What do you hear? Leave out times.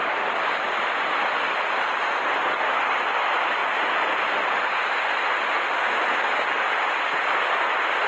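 Sea surf breaking and washing against a rocky shore, a steady rushing hiss with no distinct single waves standing out.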